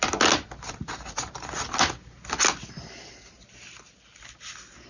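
Colored pencils being handled on a desk: a few short rustles and a sharp click about two seconds in, the sound of a pencil being set down and the next picked up, then near quiet.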